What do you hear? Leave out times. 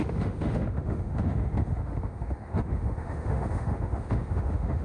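Running noise of a moving passenger train heard from an open window: a loud, steady rush of wind buffeting the microphone over the rumble of the coaches on the track.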